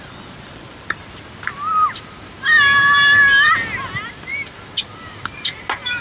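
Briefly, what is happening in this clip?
Tennis rally on an outdoor hard court.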